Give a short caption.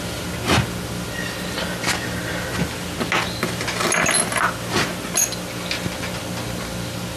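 Scattered metal clinks and knocks from fitting the crankcase cover onto a small Briggs and Stratton engine block and handling its bolts.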